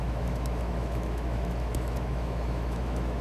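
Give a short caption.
Steady low background rumble with scattered sharp clicks from computer keyboard keys being pressed.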